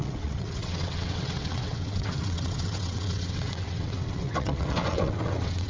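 A metal wheelbarrow of wet concrete is tipped up and scraped out onto a slab, with a knock about halfway through and rough scraping near the end, over a steady low machine hum.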